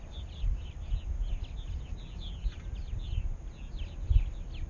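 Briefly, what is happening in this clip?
Birds chirping continuously in many short, quick calls, over a low rumble of wind buffeting the microphone.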